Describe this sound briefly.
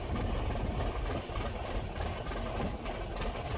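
Cummins 350 marine diesel engine on a test run after a turbo replacement, first running steadily.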